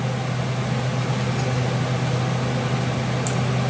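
Room humidifier running with a steady hum and hiss. A couple of faint ticks near the end.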